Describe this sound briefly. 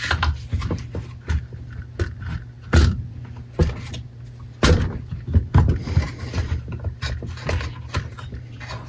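Plastic clicks, taps and rubbing as a string trimmer's plastic recoil starter housing is handled and pressed down onto the powerhead to seat it.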